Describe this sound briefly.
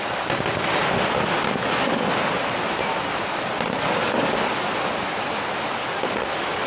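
Aerial firework shells bursting in a fireworks display: many sharp bangs at irregular intervals over a continuous dense din.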